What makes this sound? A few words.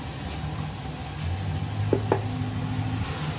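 rolling pin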